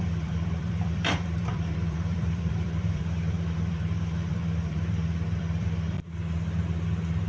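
A steady low hum from a running motor, with a faint hiss from the pan of frying masala chicken. About a second in there is one short clink, the spatula against the pan. Near the end the sound drops out for a moment at an edit.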